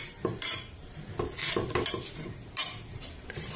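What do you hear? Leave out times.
Metal kitchen utensils clinking and scraping against dishes, in irregular strokes with short scraping hisses.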